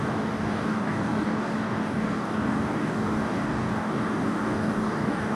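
Fire apparatus engines running steadily on the fireground: a constant mechanical drone with a low hum.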